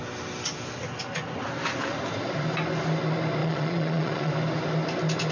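Wood lathe running: light ticks at first, then a steady low hum sets in about two seconds in. Near the end the skew's edge touches the spinning wood with a brief scratchy cutting noise.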